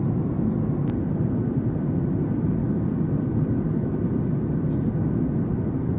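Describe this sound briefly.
Steady cabin noise of a Boeing 737 MAX 8 in flight, heard from a window seat over the wing: a low, even rush of airflow and CFM LEAP-1B engine noise.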